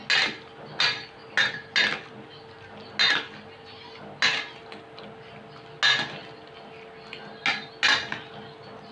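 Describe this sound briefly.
Fork clinking and scraping against a stainless steel mixing bowl while mixing a moist crab meat and vegetable filling with beaten egg.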